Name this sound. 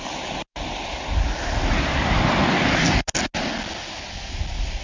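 wind and surf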